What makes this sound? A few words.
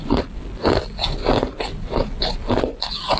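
ice chewing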